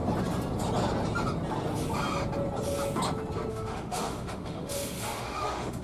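Cabin noise of an intercity bus on the move: a steady engine and road rumble, with a few faint short tones over it.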